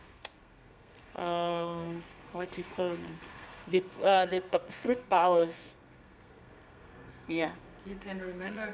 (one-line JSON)
{"title": "NGZ back-yard, Makokoba, Bulawayo, Zimbabwe - Nonhlanhla - my gran was a bit of a Tonga...", "date": "2012-10-26 16:30:00", "description": "…we resume our recording with Nonhlanhla at the far end of the back yard, just in front of the care-taker’s house. Nonnie talks about her grandmother who ”was a bit of an artist…”, weaving mats and baskets and introducing the young girl to the traditional patterns in Ndebele and Tonga culture…\nFind Nonhlanhla’s entire interview here:", "latitude": "-20.15", "longitude": "28.58", "altitude": "1351", "timezone": "Africa/Harare"}